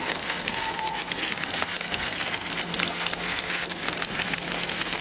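Arena audience applauding: many hands clapping in a dense, steady patter.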